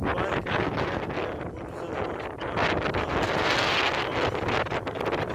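Steady wind buffeting the microphone, with crackling and rustling of tall grass where a Highland cow is grazing.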